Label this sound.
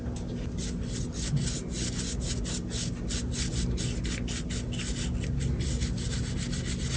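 paintbrush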